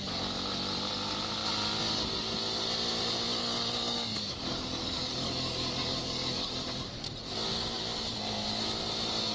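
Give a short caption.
ATV engine running under way, its pitch rising and falling with throttle and gear changes.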